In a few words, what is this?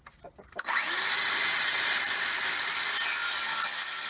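circular saw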